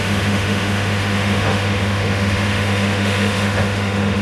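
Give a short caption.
Kitchen range hood extractor fan running with a steady hum and rushing hiss.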